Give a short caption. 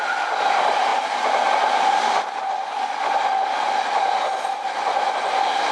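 Electric commuter trains at a station platform. First a JR E235-series Yamanote Line train runs with a steady high-pitched tone over its running noise.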